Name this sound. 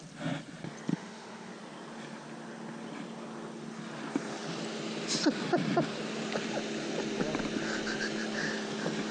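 boat motor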